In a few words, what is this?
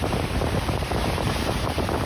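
wind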